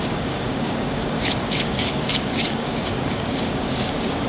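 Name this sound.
threaded screw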